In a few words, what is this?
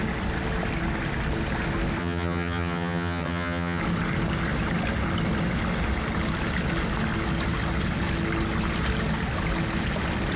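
river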